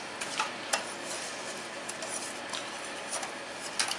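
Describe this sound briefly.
Small thumb screws being unscrewed by hand from the control board's black cover and set down on the table, giving scattered light clicks and ticks with a little rubbing, over a faint steady hiss.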